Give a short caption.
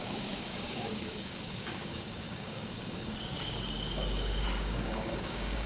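Laser marking machine engraving the metal body of a pistol, a steady hiss with machine noise.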